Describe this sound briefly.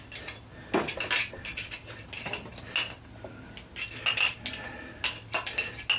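A screwdriver scraping and clinking inside a small electric motor's metal end cap while the cast end caps are handled and set down on the workbench.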